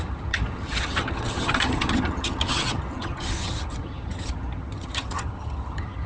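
A sheet of paper rustling and crinkling as it is folded and handled, with scattered small clicks and taps.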